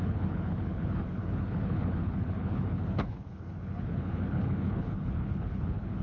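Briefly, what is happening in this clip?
Steady low engine drone with a constant hum, from the diesel-powered crawler-transporter carrying the space shuttle during rollback.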